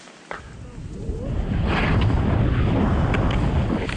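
Wind noise on the microphone and skis sliding and scraping over firm snow as a skier moves off down a steep couloir, building up from about half a second in. A couple of short ticks about three seconds in.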